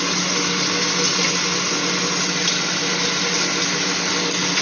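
Sausages sizzling in oil on a grill pan: a steady frying hiss with a few faint pops, cutting off suddenly near the end.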